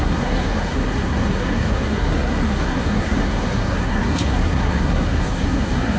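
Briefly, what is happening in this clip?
Steady low rumble and hiss of a car idling, heard from inside the cabin, with a few faint clicks over it.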